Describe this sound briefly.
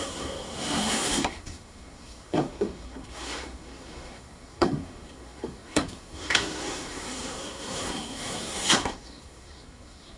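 Stanley 45 combination plane cutting a tongue along the edge of a board, its iron rasping through the wood.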